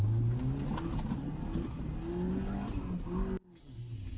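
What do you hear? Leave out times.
Suzuki Jimny's engine revving while crawling up a muddy off-road track.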